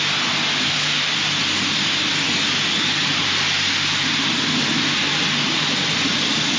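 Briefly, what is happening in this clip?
Coin-operated car wash's high-pressure rinse wand spraying water onto a pickup truck's body panels: a loud, steady hiss over a steady low hum.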